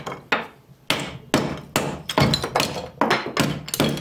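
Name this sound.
hammer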